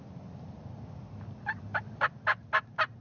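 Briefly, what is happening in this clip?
Wild turkeys calling.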